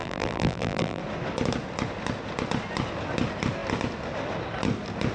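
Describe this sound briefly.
A sparata of Ligurian mortaletti, small black-powder mortars fired in sequence.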